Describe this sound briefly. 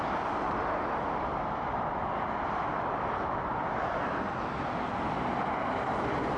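Steady motorway traffic noise from passing lorries, vans and cars: tyre noise and diesel engines.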